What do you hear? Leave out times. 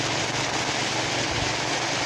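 Steady rain falling.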